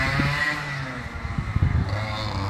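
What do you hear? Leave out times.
100 cc two-stroke kart engine, its pitch repeatedly rising and falling as the kart speeds up out of corners and backs off into them on its laps.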